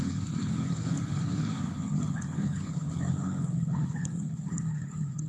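Motorcycle engine running steadily, a continuous low rumble.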